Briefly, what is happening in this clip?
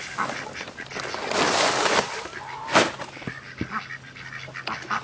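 Ducks quacking among the chickens at a feeder.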